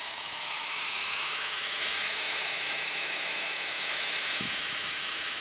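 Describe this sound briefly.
Align T-Rex 500 electric RC helicopter running, with a steady high whine from its brushless motor and gears over the whoosh of the spinning rotor blades as it lifts off into a hover.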